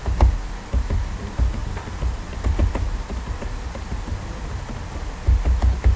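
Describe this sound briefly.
Computer keyboard being typed on in irregular runs of key clicks with dull low thumps, as router configuration commands are entered. A few faint short beeps sound now and then.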